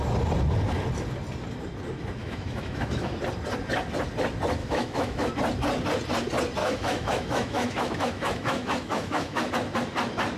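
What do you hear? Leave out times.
Narrow-gauge steam train running, heard from an open carriage window.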